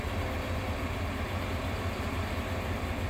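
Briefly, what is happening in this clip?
Diesel locomotives idling and creeping slowly: a steady low engine drone.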